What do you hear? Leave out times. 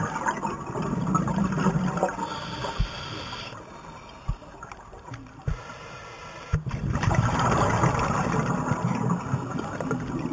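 Scuba diver breathing through a regulator, heard underwater.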